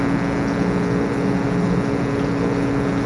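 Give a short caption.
Steady electrical hum and buzz with many overtones, unchanging throughout.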